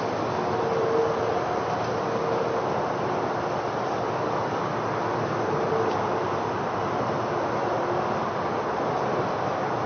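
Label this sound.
insects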